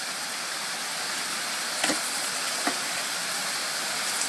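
Steady faint hiss of outdoor background noise, with a couple of soft ticks about one and a half and two and a half seconds in.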